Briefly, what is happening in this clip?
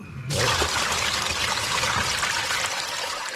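Water poured from a five-gallon plastic bucket onto a classifier tray, splashing and rushing through into a plastic tub below as the gold-dredge concentrates are rinsed. A short knock comes first.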